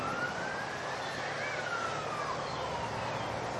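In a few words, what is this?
siren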